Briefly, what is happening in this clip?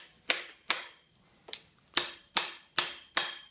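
Ball-peen hammer tapping on a steel tube drift, driving a seal washer in against the bearing in a John Deere B tractor's fan shaft housing.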